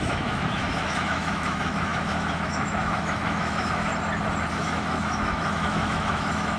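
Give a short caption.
Komatsu D65PX crawler bulldozer working: its diesel engine runs under load while its steel tracks clank.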